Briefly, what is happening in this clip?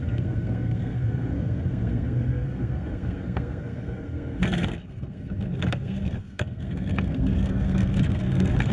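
Cabin noise of a Boeing 737-700 with CFM56-7B engines landing: steady engine and airflow noise on final approach.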